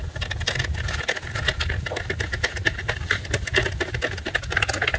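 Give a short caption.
Screwdriver turning small screws in a plastic motor-and-gear housing, with the housing being handled.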